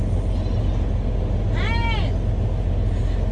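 Steady low rumble of an idling truck engine heard from inside the cab. About one and a half seconds in, the small dog gives a single short whine that rises and falls in pitch.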